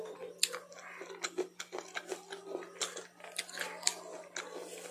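Close-miked chewing of crunchy food with the mouth closed: irregular sharp crunches and wet mouth clicks over a faint steady low hum.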